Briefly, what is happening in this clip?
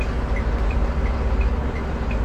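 Hyundai Mighty EX8 GTL truck's D4CC 2.9-litre diesel idling, heard from inside the cab as a steady low rumble.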